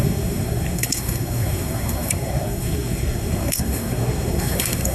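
A lighter clicked about five times, sharp clicks roughly a second apart, the loudest about three and a half seconds in, over a steady low rumble.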